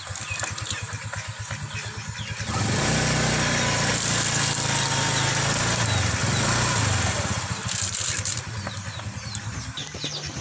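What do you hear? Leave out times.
Motorcycle engine running, idling in between and getting louder in several stretches as it is revved and the bike rolls over small objects to crush them.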